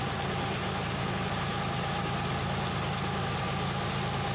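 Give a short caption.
Canadian Pacific freight train's diesel locomotives approaching, their engine drone growing steadily louder throughout.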